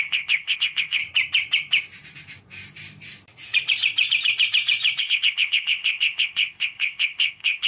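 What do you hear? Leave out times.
Kapas tembak songbird singing.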